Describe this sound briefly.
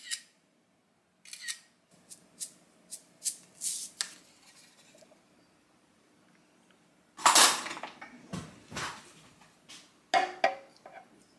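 Kitchen handling sounds from a stainless steel container: a run of light clicks and knocks.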